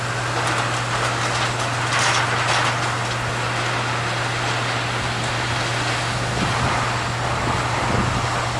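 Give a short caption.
Steady low drone of machinery on an airport apron, with a few scattered knocks.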